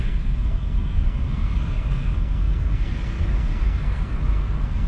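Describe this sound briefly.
Car driving through town, heard from inside the cabin: a steady low rumble of engine and tyres.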